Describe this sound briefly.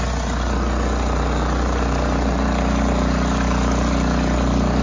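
Small motorboat's engine running steadily under way, with water rushing along the hull.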